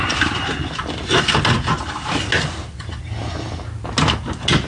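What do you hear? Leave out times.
Plastic dash bezel and its wiring connectors on a 1999 Chevy Blazer being pried and wiggled loose by hand.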